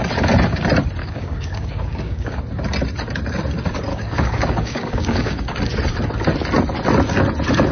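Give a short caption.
Footsteps and a small plastic toy wheelbarrow rolling over wood-chip mulch.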